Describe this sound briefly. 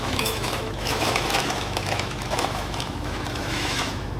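Crisp chips being crunched and handled as several people eat, with spoons clicking and scraping in small bowls.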